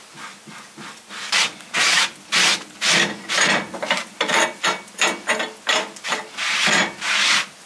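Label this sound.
cloth wiping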